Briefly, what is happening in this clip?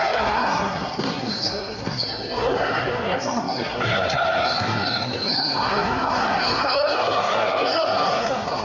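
Basketball game sounds echoing in a sports hall: the ball bouncing and sneakers squeaking on the court, with players' and spectators' voices calling out throughout.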